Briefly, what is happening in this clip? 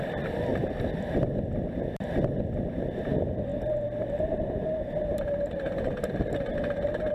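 Wind and road noise on a bicycle-mounted camera's microphone while riding: a steady rumbling hiss with a faint wavering hum.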